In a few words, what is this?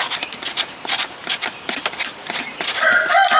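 rooster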